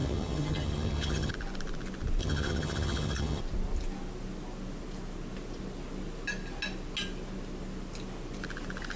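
Meal sounds close to the microphone: low knocks on the table early on, rapid soft clicking of chewing, and three sharp clicks of cutlery on a plate about two-thirds through.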